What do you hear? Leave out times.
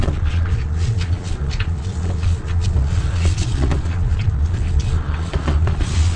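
Scattered light clicks and scrapes of gloved hands fitting bolts with flat washers and lock washers into the clutch housing, over a low steady rumble.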